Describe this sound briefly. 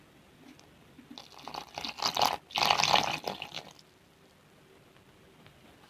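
Cooking oil poured from a plastic bottle onto flour in a steel bowl, followed after a pause by about half a dozen short scraping strokes as the oil is mixed into the flour for dough.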